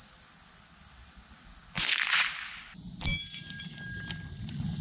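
Suppressed .22 LR bolt-action rifle (Savage FVSR) firing once, about two seconds in. About a second later comes a sharp metallic strike, the loudest sound: the bullet hitting a hanging steel plate, which rings on with several tones that fade away.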